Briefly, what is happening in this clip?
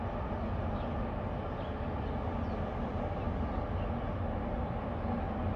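Steady low rumble and hum of a large bulk carrier's engines and machinery as the ship passes close by, with a few faint short high chirps over it.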